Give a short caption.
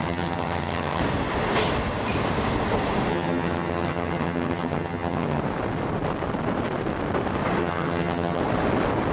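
ALe 582 electric regional train running at speed, heard through an open window: a steady rush of wind and wheels on the rails.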